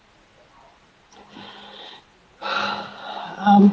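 A woman crying: sniffs and shaky breaths as she wipes her nose with a tissue, then a short, louder sob near the end.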